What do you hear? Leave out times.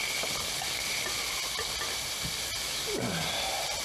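Sliced marinated beef sizzling on a dome grill pan in a steady hiss, with a few sharp knocks of chopsticks against the pan.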